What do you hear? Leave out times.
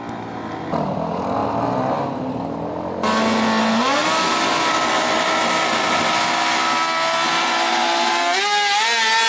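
Two single-cylinder sport motorcycles, a Yamaha R15 V3 and a Bajaj Pulsar 220, revving their engines in repeated rising and falling blips at a drag-race start, in several cut-together takes.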